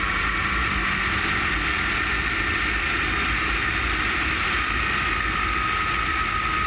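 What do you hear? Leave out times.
Westfield sports car's engine at racing speed, heard from the open cockpit. The engine note climbs through the revs and drops back several times as the car accelerates and shifts or lifts, over a constant rush of wind on the microphone.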